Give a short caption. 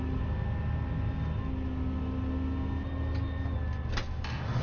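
Tractor engine running steadily under load, a low drone with scattered light clicks.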